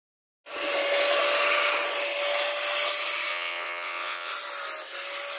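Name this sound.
angle grinder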